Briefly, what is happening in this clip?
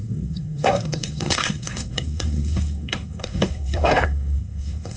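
Lego pieces being handled and clicked together, with a plastic parts bag crinkling and tearing: irregular sharp clicks and crackling over a steady low hum.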